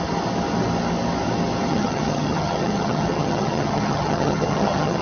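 Boeing 737-800's CFM56-7B jet engines running at low power as it rolls slowly along the runway after landing, heard from a distance as a steady hum with a faint whine.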